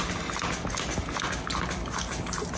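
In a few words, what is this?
espresso maker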